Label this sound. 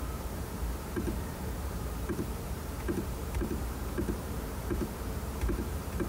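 clicking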